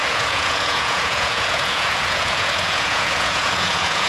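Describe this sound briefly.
HO-scale model trains running on the layout.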